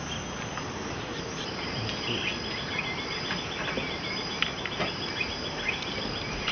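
Insects chirring steadily in high thin tones, with a fast pulsing chirp joining about two seconds in, over a steady background hiss; a few faint clicks.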